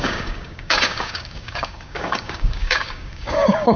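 Scattered footsteps and sharp clicks as someone moves over burned debris. Near the end a man starts laughing in short, regular bursts.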